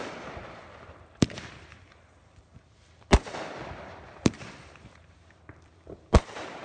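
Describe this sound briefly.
Roman candles firing one shot after another.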